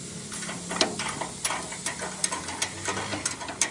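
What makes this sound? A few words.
tool work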